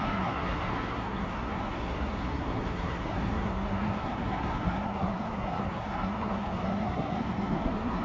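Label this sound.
motorcycle engine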